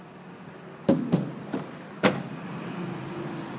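Several sharp plastic knocks, four over about a second, as the plastic block and crates used to block the parking bays are handled and moved, with a faint steady hum starting near the end.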